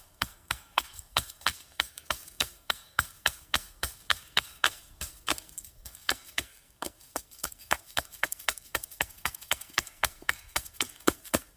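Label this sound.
hatchet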